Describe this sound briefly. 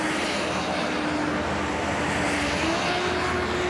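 Steady road-traffic roar.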